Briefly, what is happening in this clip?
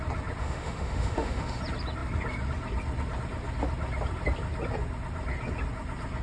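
Car engine running at low revs as the car creeps along slowly, a steady low rumble.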